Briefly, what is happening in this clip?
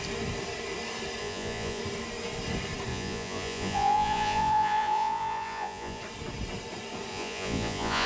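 Narrow-gauge steam locomotive hauling a train, heard from a coach behind it: a steady rumble and clatter of the wheels on the rails.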